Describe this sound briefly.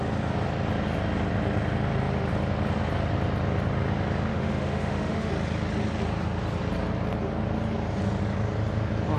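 Steady low mechanical drone with several even held pitches, as from a running machine.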